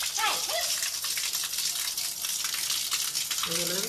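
Water running in a steady, splashing flow. Short voice sounds break in briefly about half a second in and again near the end.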